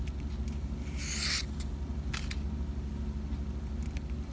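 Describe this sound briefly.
Pokémon trading cards being slid and flipped one by one in the hand.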